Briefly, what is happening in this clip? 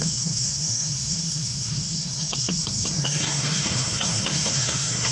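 Steady high-pitched drone of insects.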